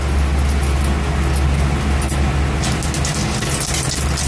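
Dried red chillies frying gently in hot mustard oil in a metal kadhai, a soft sizzle with scattered crackles that grow busier in the last second or two as a spatula stirs them, over a steady low hum.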